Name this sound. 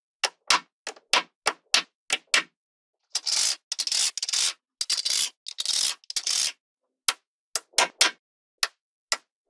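magnetic balls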